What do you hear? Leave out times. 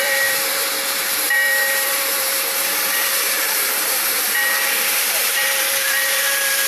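Sierra Railway No. 3 steam locomotive standing with steam up: a steady hiss of escaping steam under a steady hum-like tone.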